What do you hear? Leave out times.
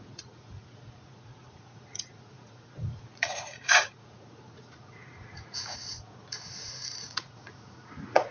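Hard plastic toy-train parts being handled: a few sharp clicks and taps as the pieces are picked up and set down on a table.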